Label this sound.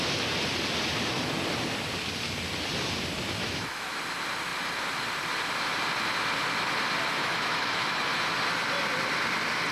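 fire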